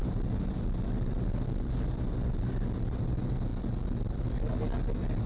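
Indoor vertical wind tunnel running at flying speed: a loud, steady, deep rush of air and fan noise.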